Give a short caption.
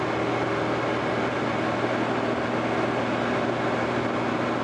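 Small propeller plane's engine and propeller droning steadily, heard from inside the cabin.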